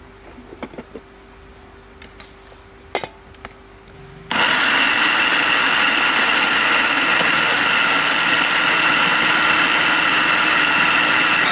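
Electric mixer grinder with a steel jar: a few light clicks and a sharp knock as the jar is set in place, then about four seconds in it is switched on and runs steadily with a whine, grinding crumbled bread.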